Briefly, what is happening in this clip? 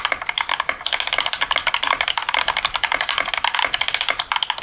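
Fast, continuous typing on a keyboard fitted with Thic Thock Marshmallow progressive linear switches (nylon housing, POM stem), lubed with Krytox 205g0 on the housings and stem: a dense, steady patter of keystrokes.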